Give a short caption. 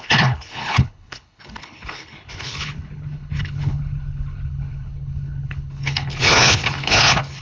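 Sheets of paper and cardstock rustling and sliding against each other as they are shuffled and lined up, with a steel ruler laid down and slid over them.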